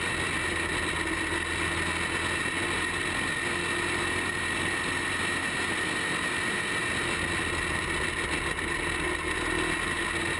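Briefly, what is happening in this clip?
Racing kart engine running at speed, recorded by a camera mounted on the kart, a steady loud drone with little change in pitch.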